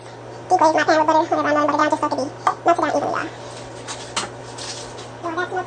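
A high-pitched voice talking in short bursts, with a few light clicks of a knife against a pan.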